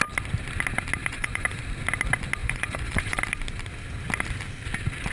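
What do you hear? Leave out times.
Slingshot Wookie downhill mountain bike rolling fast over a loose gravel trail: a steady crunch of tyres on gravel with many sharp rattles and knocks from the chain and frame over the bumps.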